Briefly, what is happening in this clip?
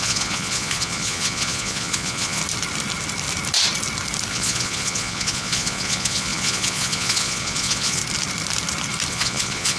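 Campfire crackling steadily, with scattered sharp pops.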